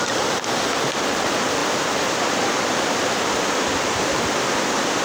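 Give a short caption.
River water rushing steadily over a line of rocks in shallow rapids.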